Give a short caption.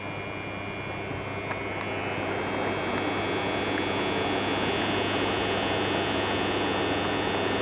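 Large centrifugal air rotor fan starting on restricted power from a soft-start unit, with a heater in series holding it back.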